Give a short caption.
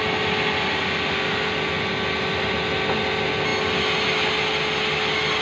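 Sawmill band saw running steadily with a constant hum, its blade cutting through lengths of timber being fed into planks.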